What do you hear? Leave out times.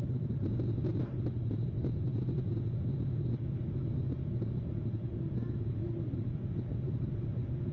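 Steady low outdoor rumble picked up by the nest camera's microphone, with a few faint short chirps here and there.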